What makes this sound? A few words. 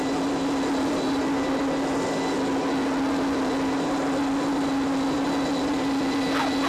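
dog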